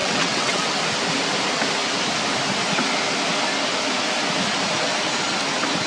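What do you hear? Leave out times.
A steady, even rushing hiss of outdoor background noise, with a few faint short knocks now and then.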